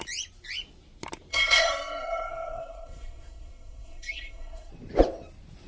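Cockatiels giving short chirping calls a few times. About one and a half seconds in, a click and then a notification-bell ding from a subscribe-button overlay, which rings out for about a second and a half and is the loudest sound.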